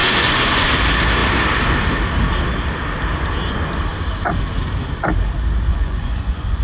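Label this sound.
fireworks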